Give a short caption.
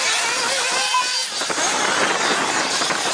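Several 1/8-scale RC buggies racing, their small nitro engines buzzing high and revving up and down over and over as they accelerate and back off through the corners.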